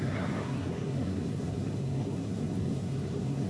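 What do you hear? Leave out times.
Jeep JK's 3.8-litre V6 running steadily at idle and driving a converted AC compressor as an onboard air pump, which is filling a flat tire through an inline gauge: a constant engine hum with faint hiss.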